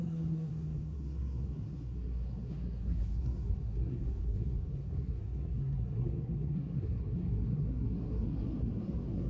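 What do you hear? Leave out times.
Cabin sound of a rear-engined jet airliner on final approach.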